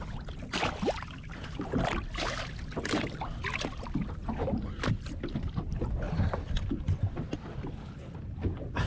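Scattered knocks, clicks and rattles of handling aboard a bass boat, likely the landed smallmouth and gear being dealt with. They sound over a steady low rumble of wind and water.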